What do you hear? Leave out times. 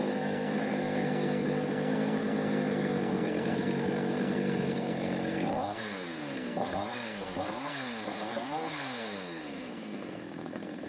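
Mil Germany two-stroke chainsaw running at a steady idle after carburettor idle adjustment.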